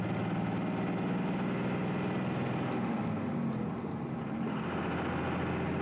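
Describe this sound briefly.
Dodge Ram's 24-valve 5.9 L Cummins inline-six turbodiesel pulling under a heavy trailer load, heard from inside the cab.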